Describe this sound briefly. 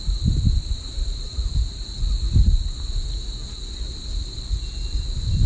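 Steady high-pitched insect chirring from grassland.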